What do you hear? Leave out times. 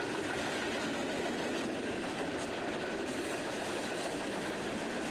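Freight cars of a long freight train rolling past: a steady rumble and clatter of steel wheels on the rails.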